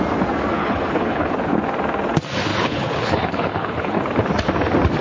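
Display firework shells bursting in a continuous din of explosions, with one sharp, loud bang about two seconds in and a few smaller reports after it.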